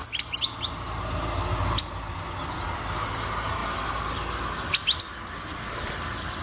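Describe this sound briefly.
Young captive Algerian goldfinch singing.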